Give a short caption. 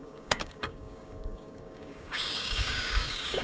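Fishing rod and reel being handled.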